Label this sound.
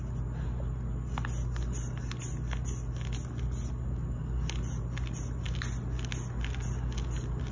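sphygmomanometer bulb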